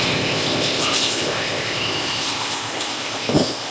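Engine of a 35-tonne, eight-wheel-drive military recovery truck running steadily as it reverses, the low engine note fading after a couple of seconds. A short hiss of air comes about a second in.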